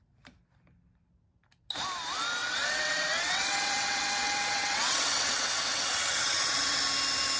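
Power drill spinning a Lucas C40 dynamo by its shaft for a bench test. The drill starts about two seconds in, its whine rising in steps as it speeds up, then running steady.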